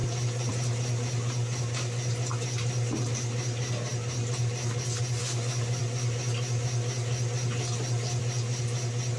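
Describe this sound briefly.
A steady low hum, with faint small clicks and rustles of roast chicken being pulled apart by hand on a plastic-lined plate and chewed.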